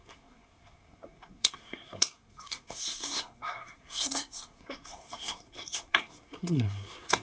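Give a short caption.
Close-miked wet chewing and lip-smacking of a mouthful of yam fufu and egusi soup, with many quick smacks.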